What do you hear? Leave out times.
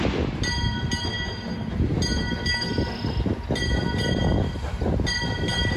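Steam locomotive's bell rung over and over as the narrow-gauge engine pulls out, each stroke ringing on until the next, over the engine's rumbling, pulsing exhaust.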